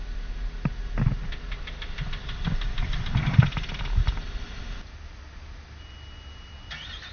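Knocks and clicks of handling in a CAT 938K wheel loader's cab over a low rumble, then, about five seconds in, the loader's diesel engine idling quietly.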